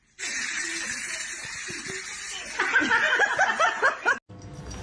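A person snickering in a quick run of short laughs, after a couple of seconds of steady hiss.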